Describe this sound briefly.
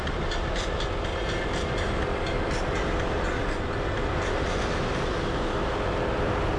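Yamaha Nmax 155 scooter's single-cylinder engine running under way, under a steady rush of wind and road noise.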